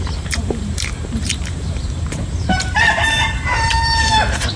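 A rooster crows once in the second half: one drawn-out pitched call lasting nearly two seconds that cuts off sharply. Before it there are a few sharp clicks from someone eating with their hands.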